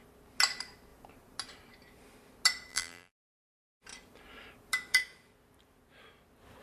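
Metal spoon clinking against a ceramic soup bowl: several sharp clinks, each with a short ring. The sound cuts to dead silence for about a second partway through.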